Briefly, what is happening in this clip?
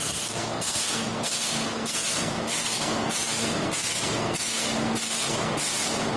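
Compressed air hissing from the air system of a vintage New York City subway train standing at the platform: a few irregular puffs.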